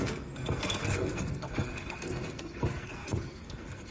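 Level crossing barrier machine working: a low motor hum with irregular mechanical clicks and knocks, fading toward the end.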